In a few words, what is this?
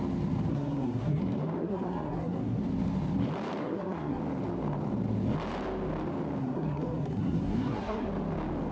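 truck engine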